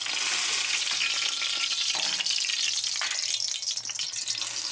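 A large beef top round roast searing in hot lard in a pot over charcoal: a steady, loud frying sizzle that starts suddenly as the meat goes in. This is the browning stage of a reverse sear.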